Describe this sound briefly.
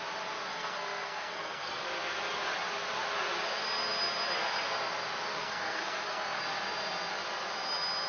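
Small quadcopter drone flying: the steady whine of its electric motors and propellers, with the pitch shifting as it manoeuvres.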